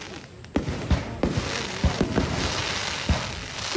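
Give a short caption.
Aerial firework shells bursting in a rapid, irregular string of sharp bangs, with stretches of crackling hiss from the glittering stars between them.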